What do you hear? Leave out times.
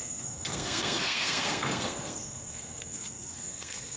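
Crickets trilling steadily and high-pitched throughout.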